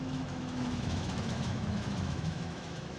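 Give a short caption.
Interior sound of an Alexander Dennis Enviro200 bus under way: the diesel engine and Allison automatic gearbox running, with a drawn-out whine that slowly falls in pitch over the road and body noise. The gearbox is in limp mode with no kickdown.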